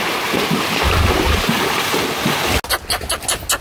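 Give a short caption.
Horses wading through a shallow river, their legs churning up a steady splashing of water.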